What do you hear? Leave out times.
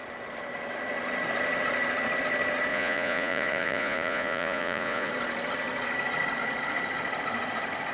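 Radio-controlled scale model truck running as it crawls over dirt and rocks.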